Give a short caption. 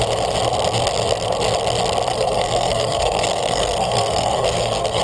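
Steady rush of wind and tyre-on-road noise picked up by a bicycle-mounted camera riding in a racing bunch.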